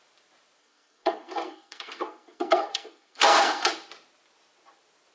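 A quick run of knocks, scrapes and rattles of hard objects being handled, lasting about three seconds from roughly one and a half seconds in.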